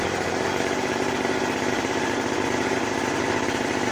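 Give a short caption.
Yamaha TZM 150's two-stroke single-cylinder engine running on the stand at a steady idle.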